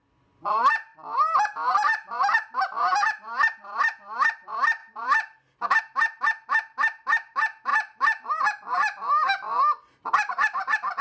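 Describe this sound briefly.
Mr. Big goose call with custom broken-in guts (grooves etched into the tone channel and rubber inlaid in it) blown to imitate Canada geese.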